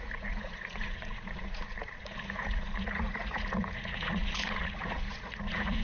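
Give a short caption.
Water splashing and sloshing around a kayak on choppy, wave-tossed water, rising and falling with sharper splashes now and then.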